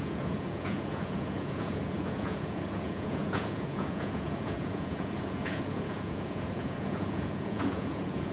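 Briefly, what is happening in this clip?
Indesit IDC8T3 condenser tumble dryer running: a steady drum-and-motor hum with scattered light clicks and taps.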